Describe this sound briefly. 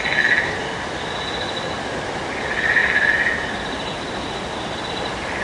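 Frog-like creature calls.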